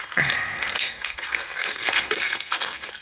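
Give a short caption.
Clear plastic toy packaging being handled and pulled apart: irregular crinkling and crackling with scattered sharp clicks.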